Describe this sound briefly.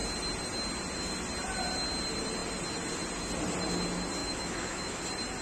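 Steady rushing background noise with a thin high whine.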